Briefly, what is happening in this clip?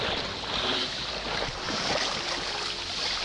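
Irregular splashing and rustling as a stick is jabbed repeatedly into a grassy stream bank and the water beneath it, driving fish into a scoop net, over the rush of the stream.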